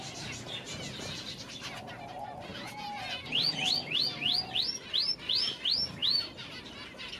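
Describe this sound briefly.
A flock of zebra finches in an aviary chattering with many short overlapping calls.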